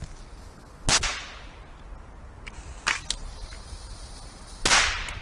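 Exploding crossbow darts going off: two loud sharp bangs, about a second in and near the end, each with a short echoing tail, and a fainter crack between them.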